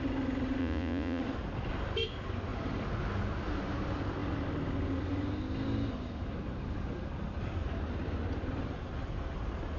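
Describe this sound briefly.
Motorcycle running along a road, its engine note and wind rush steady.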